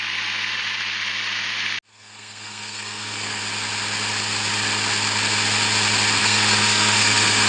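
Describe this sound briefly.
A 3D-printed supercharger and its planetary gearbox, belt-driven at high speed with worn bearings, running with a loud, steady whine and hum.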